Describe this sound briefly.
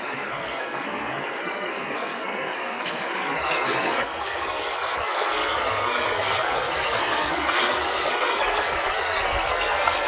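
Stream water rushing steadily.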